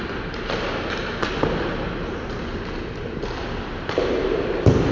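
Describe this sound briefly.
Ice hockey practice on the rink: a steady scrape and hiss of skates on ice, broken by several sharp clacks of pucks against sticks and the boards.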